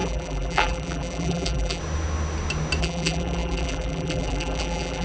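A metal utensil clicking against a glass jar as a pickled scotch bonnet pepper is fished out: three sharp clicks in the first second, then scattered faint ticks.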